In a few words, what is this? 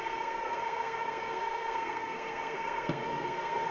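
metal lathe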